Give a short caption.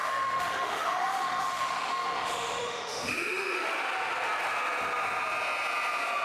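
Basketball bouncing on a hardwood gym floor during play, over a steady background of held tones.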